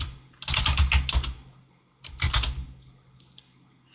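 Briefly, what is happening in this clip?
Typing on a computer keyboard.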